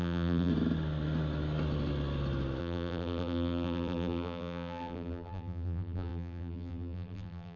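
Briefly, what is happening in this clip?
KTM SX 125 two-stroke motocross engine running at low, varying revs as the bike rolls slowly.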